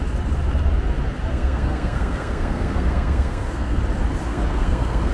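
Busy city street ambience: steady traffic noise mixed with the chatter of passers-by, over a constant low rumble.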